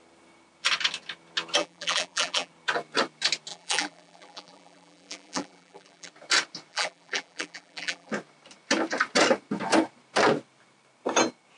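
Irregular light clicks and taps of bolts and nuts being handled and fitted by hand into a metal greenhouse intake shutter frame, with a louder knock about ten seconds in.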